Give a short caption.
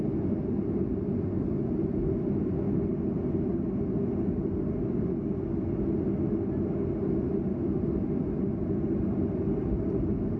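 Steady cabin noise of a Boeing 737-500 taxiing on the ground, its CFM56-3 engines running with an even, mostly low rumble.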